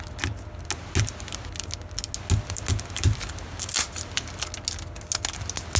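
Clear plastic wrap on a stack of trading cards being picked at with fingernails and torn open: irregular crackles and sharp clicks of crinkling plastic.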